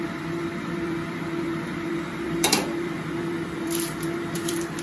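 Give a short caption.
Whole dry spices (dried chillies, bay leaves, star anise) frying in hot oil in a stainless steel wok, with scattered clicks and scrapes of a spatula stirring them against the metal over a steady kitchen hum.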